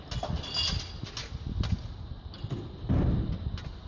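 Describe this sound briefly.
Steel wheel clamp and its chain being handled and lifted out of a van.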